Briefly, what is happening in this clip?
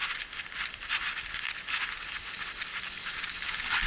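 Bicycle clattering as it rides over bumpy grass, with a constant run of irregular small clicks and knocks from the frame and handlebars and tyres rolling on the turf.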